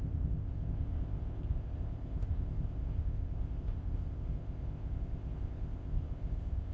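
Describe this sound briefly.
Steady low rumble of a four-wheel-drive vehicle's engine and tyres on a slushy, snow-covered road, heard from inside the cabin.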